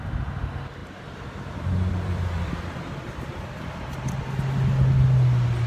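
A low engine hum that swells twice, about two seconds in and again, louder, from about four seconds, over faint outdoor background noise.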